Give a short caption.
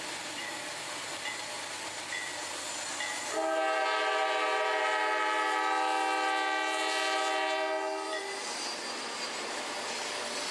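CSX diesel freight locomotive's multi-note air horn.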